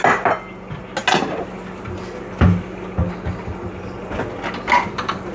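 Kitchen handling noises: a handful of separate knocks and clicks as a plate is fetched and set down on the countertop and a knife is laid down beside the cake, the loudest knocks near the start.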